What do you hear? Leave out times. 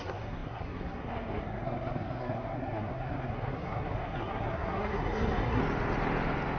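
Motorbike running steadily along a road, its engine hum mixed with wind and road noise.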